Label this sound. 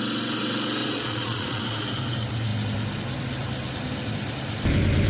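car engine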